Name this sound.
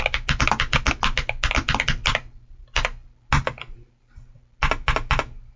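mechanical keyboard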